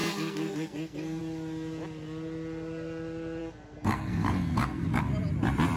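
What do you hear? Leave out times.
Dirt bikes and four-wheeler ATVs revving and riding by one after another, engine pitch rising and falling as each passes.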